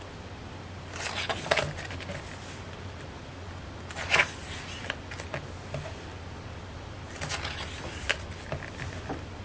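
Pages of a thick photo book being turned by hand: about four soft paper swishes, spread a few seconds apart, over a faint low hum.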